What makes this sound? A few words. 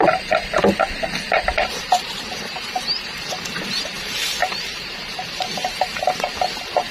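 wooden plow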